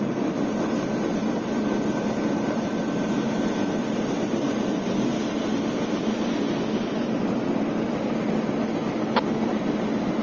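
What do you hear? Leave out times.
Steady low machinery drone of marine engines.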